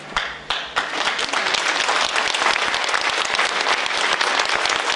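Audience applause: two scattered claps, then the audience breaks into full, dense applause about a second in.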